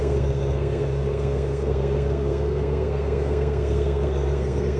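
Deutz-Fahr Agrotron MK 120 tractor's diesel engine running steadily, with a steady whine above the low engine drone.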